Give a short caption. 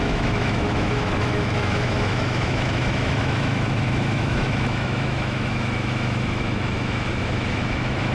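An engine running steadily.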